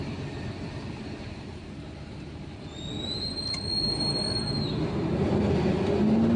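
Truck engine running with road noise inside the cab, growing louder as the truck picks up speed, the engine note rising near the end. A high, thin squeal sounds for about a second partway through.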